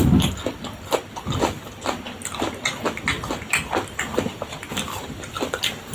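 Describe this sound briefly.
Crunchy bhujia, a fried gram-flour noodle snack, being bitten and chewed.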